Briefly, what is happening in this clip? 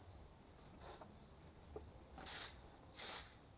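Forest insects chirping in short, high-pitched pulses over a steady high drone.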